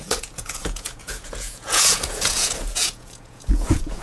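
Cardboard shipping case being opened by hand: a few sharp clicks, a rustling scrape of cardboard about two seconds in, then knocks and thumps as the case and boxes are handled near the end.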